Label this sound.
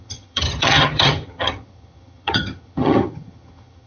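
dishes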